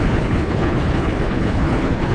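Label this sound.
airplane cabin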